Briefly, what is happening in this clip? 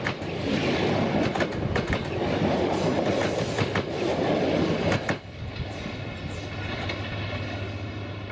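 Diesel-hauled passenger train: a low engine hum as the locomotive approaches.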